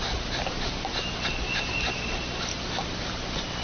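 Thin multi-tool knife blade shaving curls off a stick of resinous fatwood, a quick run of short scraping strokes.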